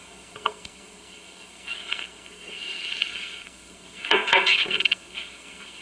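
A glass bottle and a drinking glass being handled and set down on a hard tabletop: a few light clinks, a soft sliding rustle, then two sharp knocks close together about four seconds in with a brief clatter after.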